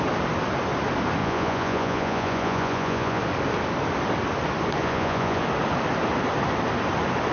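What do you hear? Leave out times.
Steady rush of a fast-flowing river, unchanging throughout.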